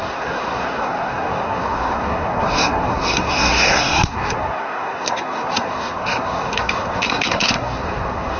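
Metal tent poles scraping and rubbing as the sections are slid together, ending in one sharp click a little over four seconds in, followed by a few lighter ticks.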